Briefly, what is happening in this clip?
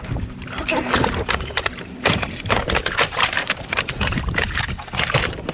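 A hooked halibut thrashing and splashing beside a kayak as it is lifted by the line, with many irregular knocks against the hull.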